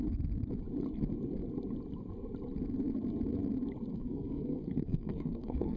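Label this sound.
underwater noise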